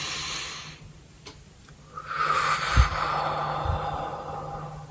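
A woman breathing audibly: a short breath in at the start, then about two seconds in a longer breath out, with two soft low thumps during it.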